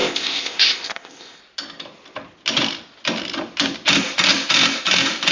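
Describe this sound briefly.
Hitachi cordless impact wrench hammering in short repeated bursts, backing off the threaded rod of a coil-spring compressor on a UTV's front shock.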